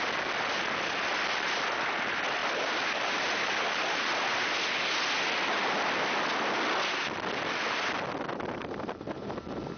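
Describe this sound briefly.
Motorboat running flat out on open water: a Yamaha 85 hp outboard motor's steady drone under the rush of wind buffeting the microphone and spray from the wake.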